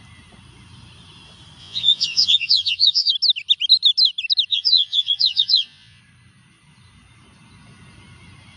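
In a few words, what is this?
white-eye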